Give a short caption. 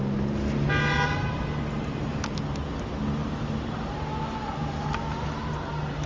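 Freight train with diesel locomotives rolling past, a steady low diesel drone.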